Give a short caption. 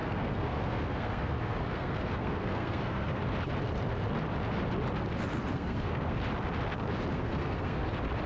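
Kawasaki Z H2's supercharged inline-four running at low revs as the bike moves off.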